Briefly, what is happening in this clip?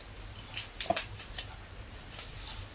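Small kitchen knife slicing through raw fennel held in the hand: a few short, crisp crunches at irregular intervals. A low steady hum lies underneath.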